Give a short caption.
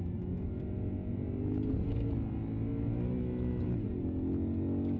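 BMW E92 M3's 4.0-litre V8 heard from inside the cabin at racing pace.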